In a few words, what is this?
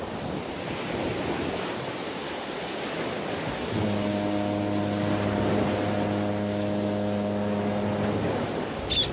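foghorn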